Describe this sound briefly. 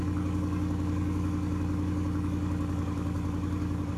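Dodge Challenger R/T's 5.7-litre Hemi V8 cold-started through the stock exhaust.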